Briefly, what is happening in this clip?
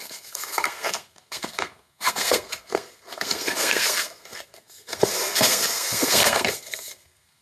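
Cardboard packaging being handled.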